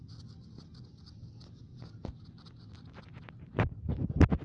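Light clicks and taps from a hand working at a wooden block, coming thicker as it goes, then several louder knocks near the end.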